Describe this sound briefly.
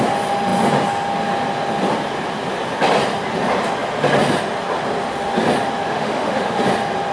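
Electric train heard from inside the carriage while running at speed: a steady rumble with a steady high tone throughout and irregular clicks from the wheels over the track.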